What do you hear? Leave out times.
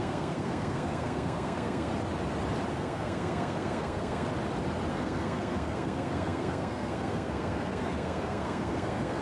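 White water rushing over boulders in a river cascade.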